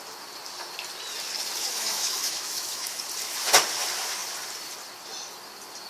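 Pool water sloshing and splashing as a person moves in an above-ground pool, then a single sharp slap about three and a half seconds in as a white plastic pool float is thrown and lands.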